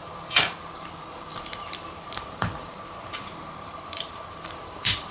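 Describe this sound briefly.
Plastic K'nex connectors and rods clicking and tapping as they are handled and snapped together: scattered faint clicks.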